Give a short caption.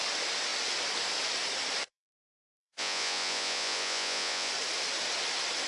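Whitewater rapids running in a steady, even rush as the river pours over a rocky ledge into a hole, the river swollen by a dam release.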